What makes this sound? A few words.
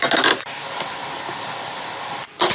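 nail gun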